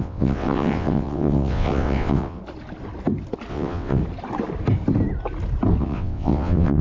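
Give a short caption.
Canoe going through small river rapids: water splashing around the hull and paddles, with many irregular sharp splashes and knocks over a steady low rush of moving water.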